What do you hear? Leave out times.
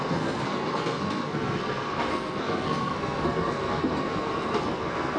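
Shin-Keisei 8000 series electric train running on jointed track, heard from the cab: steady running noise with irregular clicks of the wheels over rail joints and a steady high whine.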